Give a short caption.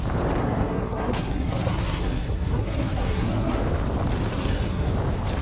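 Wind buffeting the action camera's microphone as a downhill mountain bike runs fast down a dry dirt trail, with steady tyre and trail noise and scattered knocks from the bike going over bumps.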